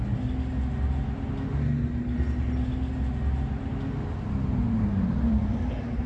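Steam train approaching at a distance: a continuous low rumble with a steady low drone that dips in pitch about four and a half seconds in.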